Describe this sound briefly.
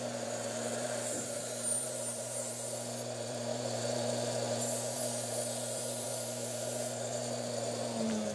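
Bench buffer motor running with a steady hum while the Master Kuo GL-500 tuna knife's edge is buffed on a stitched cotton wheel. The blade on the wheel adds a high hiss that comes and goes in several spells.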